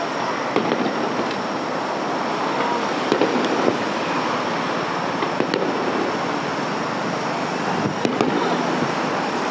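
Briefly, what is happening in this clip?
Aerial fireworks shells exploding in a display.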